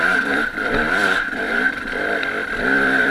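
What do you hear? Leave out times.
Enduro motorcycle engine revving hard under load on a steep, loose hill climb, the revs rising and falling.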